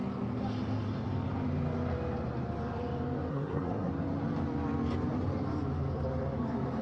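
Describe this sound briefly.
A field of SUPER GT race cars' engines running together, first as a deep, bass-heavy drone.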